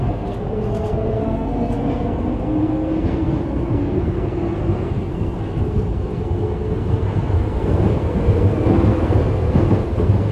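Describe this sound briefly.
Yokohama Blue Line 3000A subway car's Mitsubishi GTO-VVVF inverter motors whining under a heavy rumble of the wheels on the rails, heard from inside the car.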